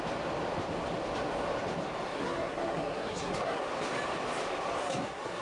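ED9M electric multiple unit running at speed, heard from inside the car: steady wheel and rail noise with the clickety-clack of rail joints every second or so, as an oncoming ED9M electric train passes close alongside.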